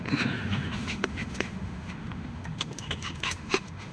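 A Yorkshire terrier gives a short whimper about half a second in. Then come a string of sharp clicks and rubbing as its fur brushes against the microphone.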